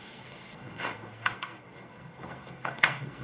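Mr Sheen aerosol can hissing for about a second as it sprays onto a pressed tin panel, followed by a few short scrapes and knocks as the panel is wiped with a cloth and handled, the sharpest about two and a half seconds in.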